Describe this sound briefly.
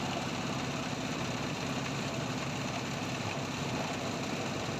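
Engine-driven crusher running steadily, grinding rotten fruit and vegetables into mash.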